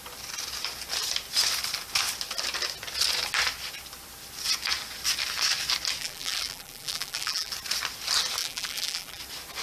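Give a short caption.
Scissors snipping through paper-backed fusible web, with the paper rustling and crinkling as it is turned: short, irregular snips throughout.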